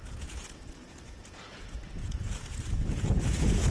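Wind rumbling on the microphone, building in the last second or two, with a hiss over the top.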